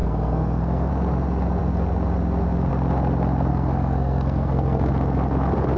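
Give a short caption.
Cessna L-19 Bird Dog tow plane's six-cylinder piston engine running loud, heard from inside its cockpit.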